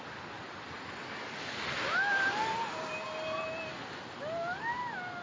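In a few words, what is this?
sea waves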